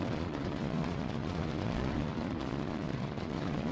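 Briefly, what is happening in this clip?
Aerial fireworks shells bursting in a dense barrage, the rapid, overlapping bangs merging into a near-continuous rumble.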